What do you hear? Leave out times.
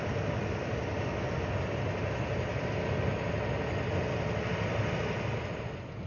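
Truck engine and road noise heard from inside the cab while driving, a steady rumble with faint humming tones.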